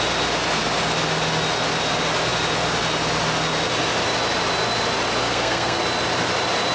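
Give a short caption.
Steady machinery drone and hiss in a railway maintenance workshop, with low steady hums and a faint high whine underneath.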